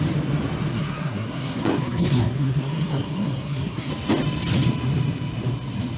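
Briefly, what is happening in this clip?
Renfe Cercanías Civia electric multiple unit rolling past along the platform: steady rumble of wheels on rail with a thin steady whine.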